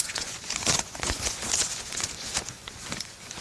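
Handling noise: a plastic apron crinkling and a stethoscope being picked up and fitted to the ears, a scatter of small rustles and clicks with one sharper knock about a second in.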